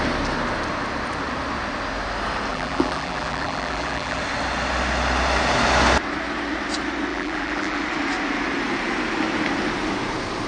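Outdoor road traffic noise, a vehicle passing and growing louder until it cuts off abruptly about five and a half seconds in, then a quieter steady traffic hum.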